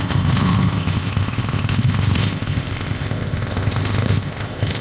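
Yamaha 450 four-stroke single-cylinder dirt bike pulling away under throttle, its pulsing exhaust note coming in surges. The first long push eases off about two and a half seconds in, and a second shorter burst follows about four seconds in before the engine note drops lower as the bike gets farther off.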